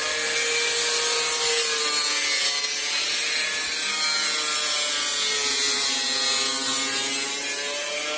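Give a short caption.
Angle grinder running against sheet metal, its whine wavering up and down in pitch as the load on the wheel changes.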